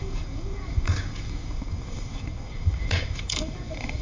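Spigen Tough Armor XP case clicking as an iPhone 11 is pressed into it, the case's edges snapping over the phone: four short, sharp clicks, one about a second in, two close together around three seconds, and one at the end.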